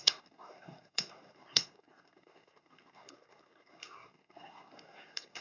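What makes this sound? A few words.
screws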